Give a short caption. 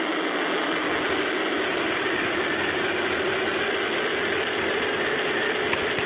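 1:16 radio-controlled Tiger I tank running and driving: a steady engine-and-drive noise.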